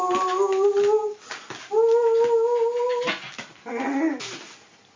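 Shiba Inu whining: two long, drawn-out high whines of a bit over a second each, then a shorter one near four seconds in.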